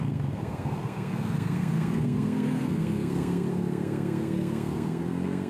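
Honda Vario scooter's single-cylinder four-stroke engine, breathing through a newly fitted SKR aftermarket racing exhaust, pulling away and accelerating on a test ride, its pitch rising from about one and a half seconds in.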